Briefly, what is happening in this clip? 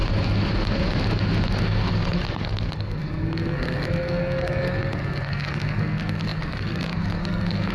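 Snowmobile engine running under way, with a crackle of noise over it throughout.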